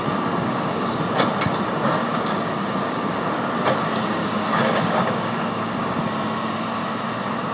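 Hydraulic excavator running at a distance as it works riprap boulders: a steady rumble with a faint engine hum and a few sharp clacks of rock or bucket in the first half.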